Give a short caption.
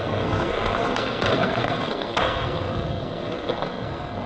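Skateboard wheels rolling steadily over concrete and ramps, with sharp clacks of the board hitting down.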